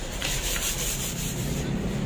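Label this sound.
sandpaper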